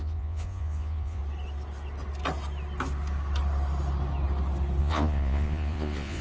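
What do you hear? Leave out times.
Scattered clicks and knocks of a screwdriver working a radiator hose clamp.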